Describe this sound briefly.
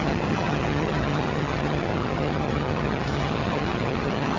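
Highway coach's engine running as it pulls away from the bay and drives off, heard as a steady rushing noise inside an enclosed underground bus terminal.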